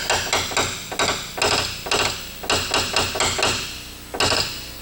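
Small hammer dropped lightly onto a tapper (a nail set) held on a car body panel: quick runs of light metallic taps, several a second, each with a short ring, then a pause and one more tap near the end. The taps are gently knocking down high spots around a dent that has been pushed up from behind.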